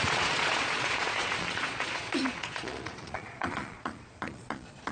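Arena crowd applause after a won point, fading away over a few seconds. It gives way to a run of sharp, separate clicks, typical of table tennis balls bouncing.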